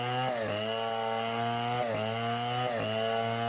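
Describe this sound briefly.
Stihl two-stroke chainsaw running at high revs while ripping a log lengthwise, its engine note dipping under the load of the cut and picking back up over and over.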